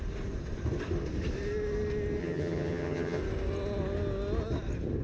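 Roller coaster car running along its track, a loud steady rumble. From about a second in, a rider holds one long yell at a steady pitch for about three seconds.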